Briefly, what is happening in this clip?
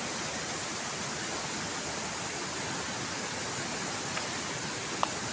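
Steady, even rushing noise.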